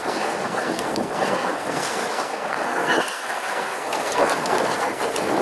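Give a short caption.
Mountain bike (Mongoose Tyax) rolling along a sandy dirt track: steady tyre noise on the dirt, with frequent small clicks and rattles from the bike over the bumps.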